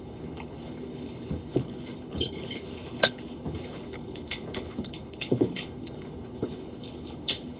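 Eating at a plate of seafood: scattered clicks and taps of a fork and shrimp shells against the plate, with chewing and the crackle of shells being peeled by hand, over a steady low hum.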